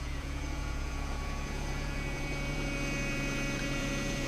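Nissan V6 engine idling just after a cold start in minus-four weather. The steady running does not sound good, which the owner puts down to the cold, and it gets a little louder about halfway through.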